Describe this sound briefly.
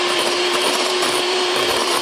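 Electric hand mixer running at a steady speed, its twin beaters whisking stiff meringue in a glass bowl to blend in red food colouring: a steady motor whine over the whisking noise.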